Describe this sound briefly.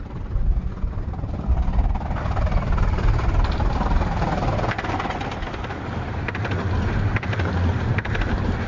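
Miniature 15-inch gauge steam train running past at speed.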